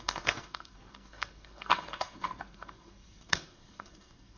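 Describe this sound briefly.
A deck of tarot cards being shuffled by hand.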